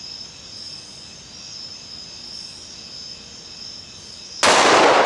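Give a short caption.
A steady, high insect drone from night insects.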